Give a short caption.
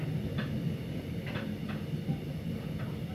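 A passenger train running, heard from inside the carriage: a steady low rumble with irregular clicks and knocks from the wheels on the track.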